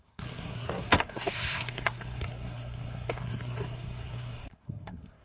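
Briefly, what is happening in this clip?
A yellow plastic box cracking under a car tyre.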